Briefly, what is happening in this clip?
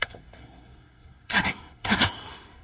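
Light clicks and brief handling knocks at a Lifan X-Pect motorcycle's handlebar controls and ignition switch, with the engine silent: the starter button is pressed and the starter does not crank.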